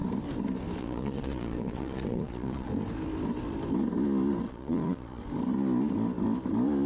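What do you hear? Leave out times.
Beta RR 200 two-stroke enduro motorcycle engine revving up and down again and again as the throttle is opened and closed.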